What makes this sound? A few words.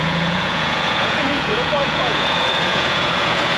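car engine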